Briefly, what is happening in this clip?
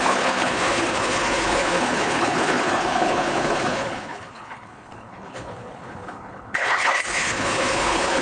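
A 2002 Dodge Neon's engine being cranked over by its starter in two goes.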